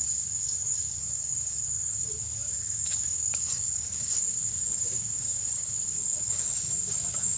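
Insects droning, one steady high-pitched tone that does not change, over a low steady rumble, with a few faint ticks.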